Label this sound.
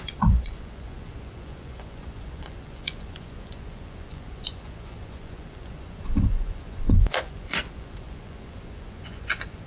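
scissors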